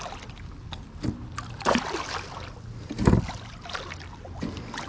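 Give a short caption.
Irregular splashes and knocks of a large catfish being handled at the side of a plastic fishing kayak, over a steady low rumble.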